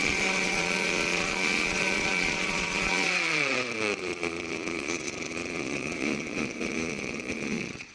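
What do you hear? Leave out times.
Small 23cc two-stroke brush cutter engine being test-run.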